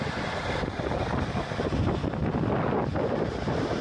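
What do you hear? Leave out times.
Wind buffeting the microphone in irregular gusts over a steady low rumble.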